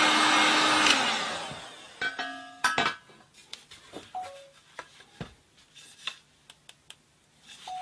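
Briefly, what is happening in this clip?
Electric heat gun running steadily with a fan hum as it heats a bent section of green bamboo to soften it for straightening.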